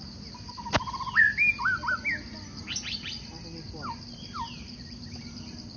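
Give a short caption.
Repeated bursts of quick, high chirping calls, several in a row each time, over a steady high insect drone.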